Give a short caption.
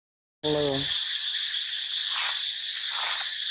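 Steady high-pitched chorus of insects.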